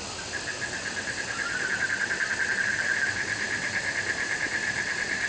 Taomi Ln., Puli Township, 埔里鎮桃米里 - Beside farmland
Beside farmland, Frogs chirping, Insects sounds, The sound of water streams
Zoom H2n MS+XY